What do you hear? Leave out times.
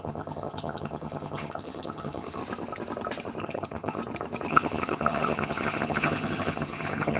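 Water in a glass bong bubbling steadily as smoke is drawn through it on a long inhale.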